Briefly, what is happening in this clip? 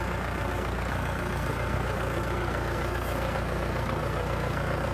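Kubota MU4501 tractor's four-cylinder diesel engine running steadily, with a slow regular pulse in its low note.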